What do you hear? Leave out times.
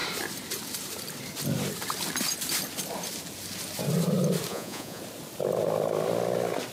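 Dogs play-growling in a tug of war over a toy.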